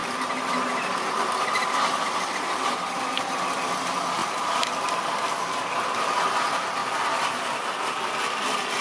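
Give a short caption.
A Tri-ang model railway train running on its track: the locomotive's small electric motor whirs steadily while the wagons' wheels rattle over the rails.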